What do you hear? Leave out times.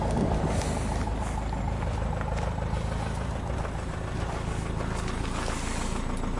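Nissan Figaro's 1.0-litre turbocharged four-cylinder engine idling steadily. A few sharp clunks break in.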